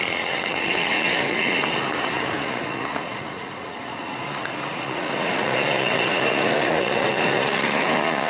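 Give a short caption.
Engines of several racing quads revving hard as they pull away and pass, their pitch climbing and falling again and again through gear changes.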